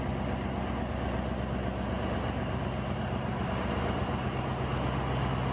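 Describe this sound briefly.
Alsthom diesel-electric locomotive's diesel engine running as the locomotive pulls slowly closer.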